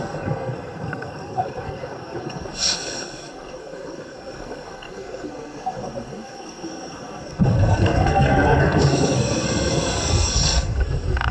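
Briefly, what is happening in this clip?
A scuba diver breathing through a regulator underwater. A hiss on each inhale alternates with a gush of bubbles on each exhale, a few breaths in all, with quieter stretches between.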